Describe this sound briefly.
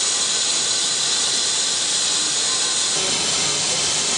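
Steam hissing steadily from large aluminium dumpling steamers, with a couple of brief knocks.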